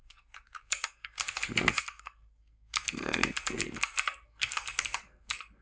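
Typing on a computer keyboard: quick keystrokes in short runs with brief pauses between them.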